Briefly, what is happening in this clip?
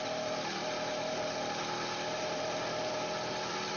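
A cheap Chinese 66cc two-stroke motorized-bicycle kit engine, on its first start after assembly, pedal-started and running.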